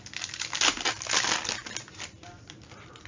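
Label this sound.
card pack wrapper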